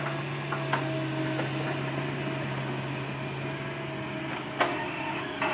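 Hitachi crawler excavator's diesel engine running at a steady hum as the machine moves on its tracks. There is a sharp knock about a second in, another near the end, and a louder rush of noise from the machine just before the end.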